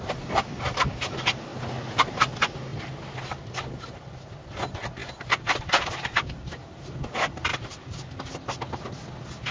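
A trowel scraping wet cement mortar across a concrete wall in short, irregular strokes, over a steady low hum.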